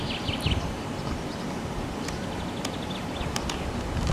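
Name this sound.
bird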